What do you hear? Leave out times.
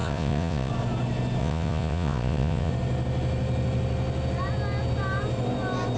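Karosa B961 articulated city bus heard from inside the passenger cabin while driving: a steady diesel engine and drivetrain drone, its note stepping down or up a few times as the speed changes.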